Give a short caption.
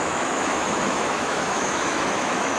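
Steady wash of road traffic from an elevated expressway, an even hum without distinct events, with a thin, steady high-pitched hiss above it.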